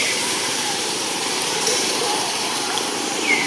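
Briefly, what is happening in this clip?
Steady outdoor background noise with a few short, high, falling calls.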